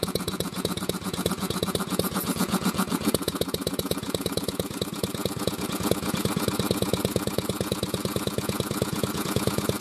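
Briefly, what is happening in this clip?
Kubota AN-type single-cylinder kerosene stationary engine being started.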